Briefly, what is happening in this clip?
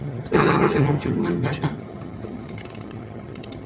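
Scattered light clicks and scratching.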